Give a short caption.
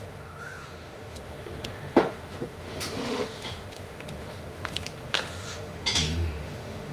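Close-miked eating of cooked mud crab and tiger prawn: irregular cracking and crunching as shells are bitten and broken, with chewing between.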